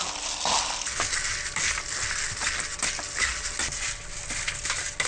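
A plastic-gloved hand tossing and kneading spicy seasoned raw skate and cut vegetables in a large stainless steel bowl. It makes irregular wet ticks and rustles as the pieces are turned over.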